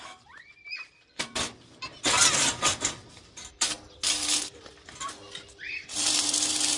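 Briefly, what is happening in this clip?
Steel bar being handled and bent by hand on a welded steel bending jig: irregular metallic clanks and knocks of bar against jig and steel table.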